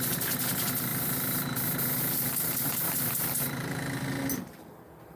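Small airbrush compressor running with a steady motor hum and a hiss of air, cutting off suddenly about four seconds in.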